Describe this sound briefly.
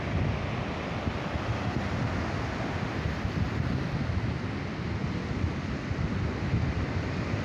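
Sea surf breaking and washing onto a sandy beach, a steady rushing noise, with wind buffeting the microphone.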